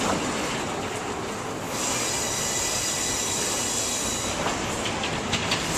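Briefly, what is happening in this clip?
Pan Am Railways freight train's double-stack well cars rolling past close by, the wheels clattering and clicking steadily over the rails.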